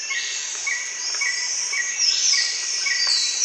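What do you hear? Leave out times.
Nature ambience of birds and insects.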